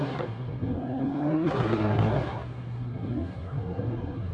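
A Porsche 911's flat-six accelerating hard, its pitch climbing steeply through the revs about a second in and loudest around two seconds in. A second, shorter engine rev rises near the end.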